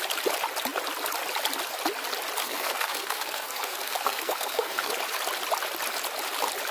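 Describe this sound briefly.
Shallow forest stream flowing, a steady, unbroken babble of running water with fine, constant splashing.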